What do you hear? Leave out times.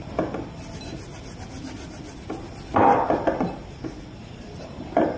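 Hands rubbing gram flour (besan) moistened with ghee and milk between the fingers and palms in a glass bowl, a faint gritty rubbing that works the flour into grains. A few short knocks sound against the glass.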